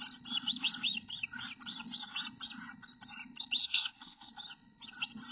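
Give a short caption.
Black-capped chickadee nestlings, 13 days old, begging with mouths agape.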